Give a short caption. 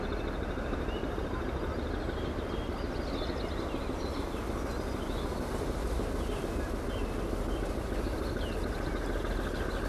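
Steady low rumbling noise of outdoor ambience on the microphone, with faint short bird chirps scattered throughout.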